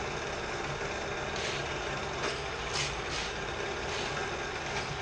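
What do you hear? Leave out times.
Hot Wheels 2-Way Super-Charger booster running, its battery-powered motor whirring steadily, with sharp whacks as the die-cast Lola GT70 is flung through its spinning wheels on each lap.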